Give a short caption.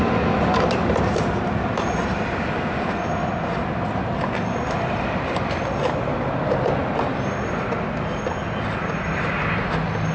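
Screwdriver working the screws of a plastic cover, with scattered light clicks.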